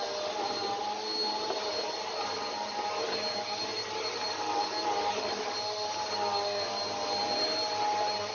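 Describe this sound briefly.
Bissell PowerForce Helix bagless upright vacuum running on a tile floor: a steady motor whine with a high whistle, its pitch wavering slightly.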